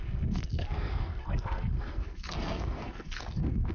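Shallow creek water sloshing and splashing irregularly as someone wades through it, over a low rumble of wind on the microphone.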